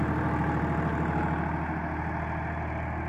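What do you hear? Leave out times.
Massey Ferguson 260 tractor's three-cylinder diesel engine running steadily under load while pulling a cultivator.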